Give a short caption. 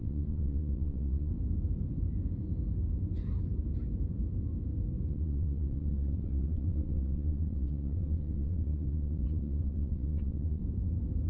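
Airbus A320neo cabin noise from a window seat by the wing on approach to landing: a steady low rumble of engines and airflow, with a faint steady hum.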